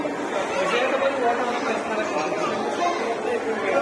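Background chatter of several people talking at once, with no single voice standing out.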